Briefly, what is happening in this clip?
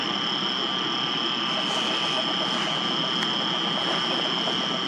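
Steady high-pitched chorus of calling insects or frogs, holding two unbroken tones.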